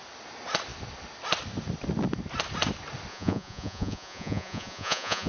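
Airsoft guns firing single shots, sharp snapping cracks at irregular intervals, with three in quick succession about four and a half seconds in.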